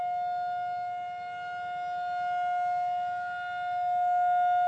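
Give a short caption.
Federal Signal 2001-SRN electromechanical rotating warning siren sounding its steady full-alert tone. The pitch holds level while the loudness swells and fades as the horn turns toward and away.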